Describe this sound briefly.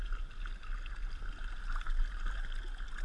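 Wind buffeting the microphone with a low rumble, over water splashing and lapping against the side of a drifting boat.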